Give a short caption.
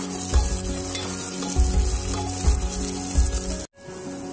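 Vegetables, cashews and raisins sizzling as they fry in ghee and oil in a metal pot, stirred with a wooden spatula in repeated strokes.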